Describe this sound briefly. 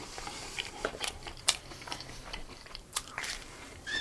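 Chewing and crunching a slice of homemade pineapple pizza, the crust giving irregular crisp crunches with each bite.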